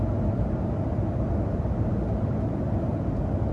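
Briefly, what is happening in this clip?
Steady cabin noise of a Boeing 737-400 in cruise flight: the even drone of its CFM56-3 turbofans and the rush of air along the fuselage.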